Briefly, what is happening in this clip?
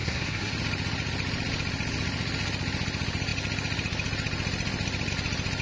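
Large band sawmill running steadily, its blade sawing lengthwise through a big log as the carriage feeds it past: a constant machine drone with several held tones.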